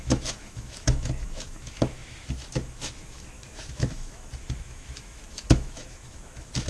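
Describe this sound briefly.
MoYu Meilong 10x10x10 plastic puzzle cube being turned one-handed: irregular clicking and clacking of its layers.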